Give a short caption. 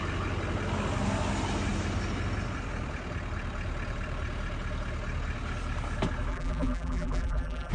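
Toyota Land Cruiser pickup's 4.5-litre V8 turbo-diesel idling steadily.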